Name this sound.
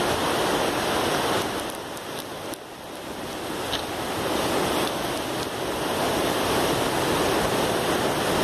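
river rapids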